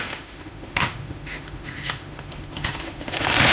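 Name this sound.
chip bag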